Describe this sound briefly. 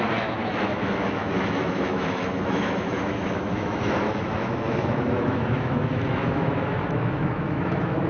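Embraer KC-390's two IAE V2500 turbofan engines during a low display pass.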